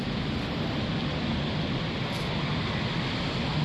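Steady outdoor street noise at a roadside stall: a continuous low rumble of passing traffic with no single event standing out.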